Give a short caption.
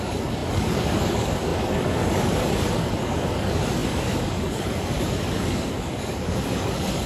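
Freight train of empty container flat wagons rolling past at steady speed: a continuous rumble of steel wheels on rail, with a few brief faint high wheel squeals.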